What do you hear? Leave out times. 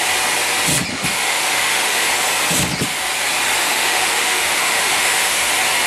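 Miele C3 cylinder vacuum cleaner running steadily with a loud suction hiss as its floor head is pushed over socks on carpet.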